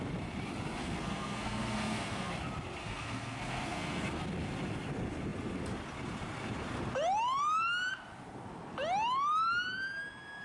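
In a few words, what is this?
fire truck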